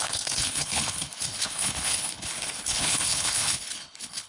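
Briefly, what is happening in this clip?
Thin white protective wrapping crinkling and rustling as it is pulled off a small drone by hand.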